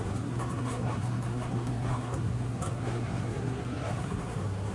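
Felt-tip marker pen writing on paper: faint, short strokes one after another as a word is written out, over a steady low hum.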